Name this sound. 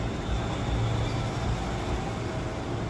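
train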